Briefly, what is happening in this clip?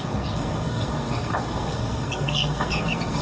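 A game hen clucking low to her young chicks, which peep in short high notes scattered throughout, with a few sharp taps from the birds on the ground.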